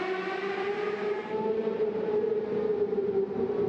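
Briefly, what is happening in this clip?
Motorcycle engine revved hard at high rpm under acceleration in a road tunnel.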